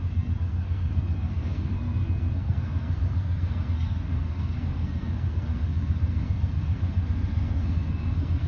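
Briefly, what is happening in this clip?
A CSX freight train's diesel locomotives approaching, a low steady engine rumble that grows slowly louder.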